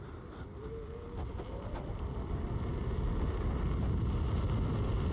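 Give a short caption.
Wind rushing over the microphone with road rumble during a ride on an electric unicycle.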